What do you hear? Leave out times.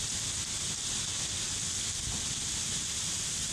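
Heavy, wind-driven rain pouring steadily, with an uneven low rumble underneath.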